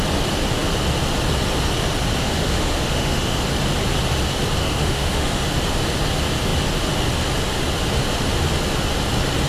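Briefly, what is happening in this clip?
Steady cockpit noise of an Airbus A320 on approach: an even rush of airflow and air conditioning with a low hum underneath and a faint steady high hiss, unchanging throughout.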